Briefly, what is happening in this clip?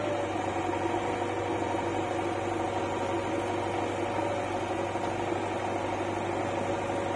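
Diesel engines of a JCB 3DX backhoe loader and a tractor running steadily under working load. A pitched whine rises and dips briefly now and then as the backhoe works its hydraulics.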